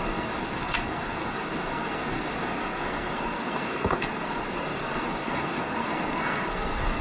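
Two sharp knocks about three seconds apart, the second one doubled, over a steady background hiss.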